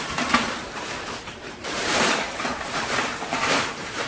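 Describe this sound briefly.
Frozen vegetable pieces clattering into plastic meal-prep containers as a plastic bag of frozen broccoli-and-cauliflower mix crinkles and rustles, a continuous run of small knocks and rustles.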